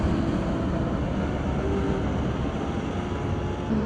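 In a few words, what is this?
engine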